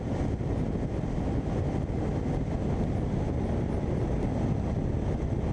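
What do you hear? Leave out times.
Motorcycle riding at highway speed, heard from a camera mounted on the bike: wind rush over the microphone mixed with the engine and road noise, a steady, dense low rumble.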